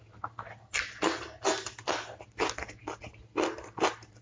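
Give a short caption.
A person chewing and biting a meal of chicken curry and rice close to the microphone.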